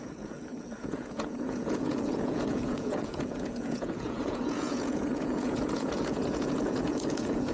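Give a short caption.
E-mountain bike (Radon DEFT 10) riding down a dirt singletrail: tyres rolling over the ground with a steady rumble.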